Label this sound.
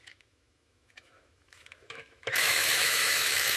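cordless ratchet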